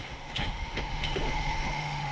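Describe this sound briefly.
Cordless impact driver with a long socket extension working on an underbody bolt, running steadily with several louder bursts. The bolt is stuck and does not come loose.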